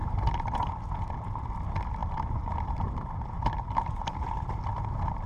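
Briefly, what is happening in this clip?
Rattle and rumble of a ride over a rough forest dirt track, with a steady whine and many irregular knocks from bumps.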